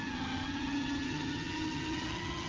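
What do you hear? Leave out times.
FPV quadcopter's electric motors and propellers whining steadily in flight.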